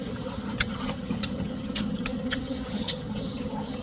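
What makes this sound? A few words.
bee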